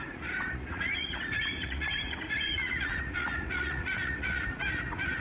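Several birds calling in a rapid, overlapping series of short, slightly falling calls, starting about half a second in and continuing throughout.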